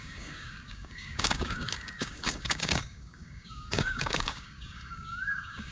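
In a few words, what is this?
fish handling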